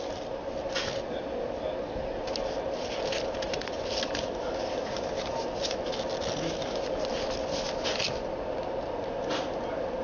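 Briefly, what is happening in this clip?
Rustling and scattered crackling clicks of clothing and handling on a body-worn camera's microphone, over a steady hum.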